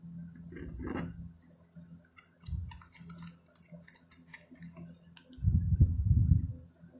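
Popsicle stick stirring sticky glue-and-toothpaste slime in a small plastic cup: a run of quick sticky clicks and smacks, thickest in the middle, with a loud low rumble about five and a half seconds in.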